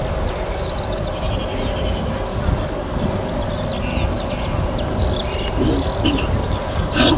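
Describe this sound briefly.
Open-air ambience of small birds twittering continuously, over a low wind rumble on the microphone and a faint steady hum.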